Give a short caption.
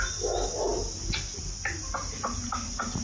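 Steady high chirring of insects, with many short, irregular light clicks scattered through it.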